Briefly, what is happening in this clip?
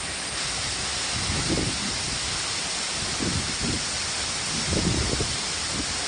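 Wufengqi Waterfall pouring down a rock face onto boulders, heard close up as a steady, loud rush of water.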